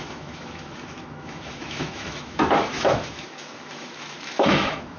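Rustling and scraping from a Bengal cat playing inside a fabric play tunnel on a wooden floor: three short bursts, two close together about two and a half seconds in and one about four and a half seconds in.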